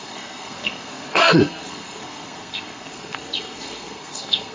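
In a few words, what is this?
cough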